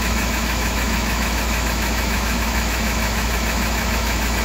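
Honda Grom's small single-cylinder engine idling steadily.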